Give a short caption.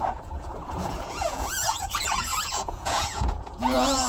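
Low rumble of wind and sea on a small boat's open deck, with scattered knocks of hands and gear and indistinct voices.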